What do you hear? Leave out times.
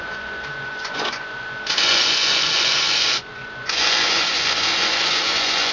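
Flux-core wire-feed arc welding on scrap steel in short runs.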